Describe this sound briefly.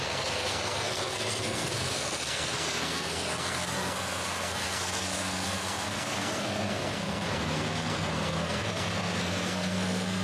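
Racing trucks' turbo-diesel engines running hard on a race circuit: a loud steady mechanical drone under a dense hiss, with the engine note changing pitch a few times as the trucks pass.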